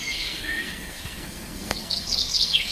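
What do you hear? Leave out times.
Several songbirds singing in a spring woodland, overlapping phrases and calls.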